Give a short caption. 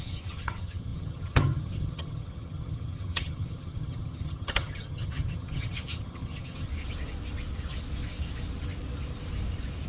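Hands rolling small pieces of soft bread dough into balls on a countertop: faint rubbing, with a few sharp taps and clicks against the counter scattered through.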